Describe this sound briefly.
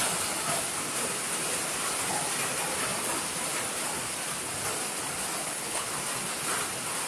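Steady rain, an even hiss with no breaks.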